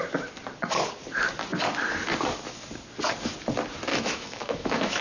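A small dog, wet from a bath, rolling and wriggling on a carpet: irregular scuffling and rubbing of fur against carpet, with a couple of brief snuffles or squeaky noises from the dog.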